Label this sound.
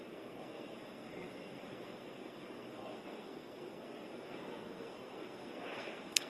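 background noise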